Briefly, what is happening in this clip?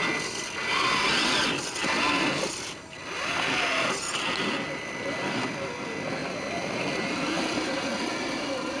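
Electric motor and gearbox whine of a 1/6-scale RC Jeep Wrangler driving over forest ground.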